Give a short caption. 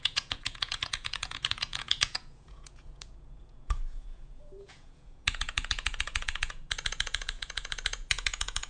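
Steady typing on a custom mechanical keyboard with lubed Cherry MX Orange tactile switches, a 3 mm aluminium sandwich-mounted plate and GMK keycaps: a fast, dense stream of key presses.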